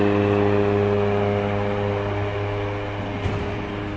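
Electric motor of a ride-on helicopter exhibit humming steadily at one pitch, slowly getting quieter.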